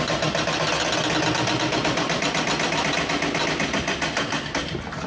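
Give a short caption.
Indeco hydraulic breaker on a Case excavator hammering rapidly and without let-up into rubble and masonry.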